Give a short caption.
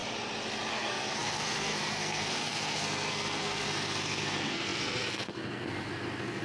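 Mahindra 415 DI tractor's diesel engine running steadily as it drives along a muddy track.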